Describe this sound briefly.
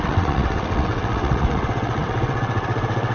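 Gas engine of a Woodland Mills HM126 portable bandsaw sawmill running steadily.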